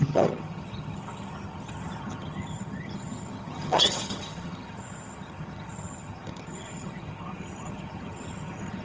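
A three wood striking a golf ball off the tee: one sharp crack about three and a half seconds in.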